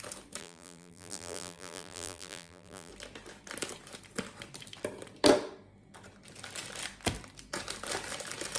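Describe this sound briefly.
Plastic wrapping on a pack of dry spaghetti crinkling and tearing as it is opened.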